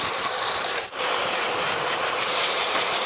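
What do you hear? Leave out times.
Handheld angle grinder with a thin cutting disc cutting into a strip of hardened steel from a car leaf spring.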